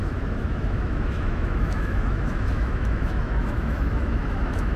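Steady noise of city street traffic, a low even rumble with a hiss of passing vehicles and no single vehicle standing out.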